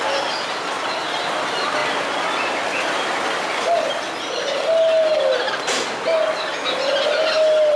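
A crowded aviary of black-headed munias chirping, many small high calls overlapping into a steady chatter. From about three and a half seconds in, a dove's low drawn-out cooing comes in several times, and there is one sharp click about five and a half seconds in.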